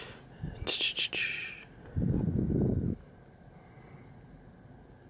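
Hands handling a small cardboard product box: a few light clicks and a papery rustle about half a second in, then a duller, muffled rubbing noise for about a second, followed by quiet room tone.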